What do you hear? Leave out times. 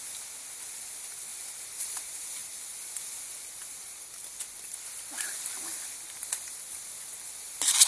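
Reed and willow foliage rustling and brushing against the microphone in a few short bursts.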